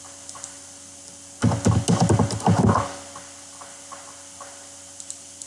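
Computer keyboard typing: a quick run of keystrokes lasting about a second and a half, starting about one and a half seconds in, as a number is typed into a field. A few faint clicks are heard before and after it.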